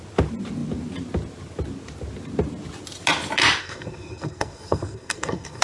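Light taps and clicks of an ink pad dabbed onto a rubber stamp on a stamping tool's clear plate, with a sharper plastic click about halfway through as the pad is set down. Near the end come more small clicks and knocks as the hinged plate of the Stamparatus is lowered to stamp.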